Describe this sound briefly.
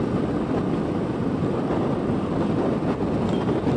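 Motorcycle riding at road speed: the engine running steadily under a constant rush of wind on the microphone.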